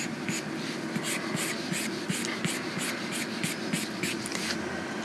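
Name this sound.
stylus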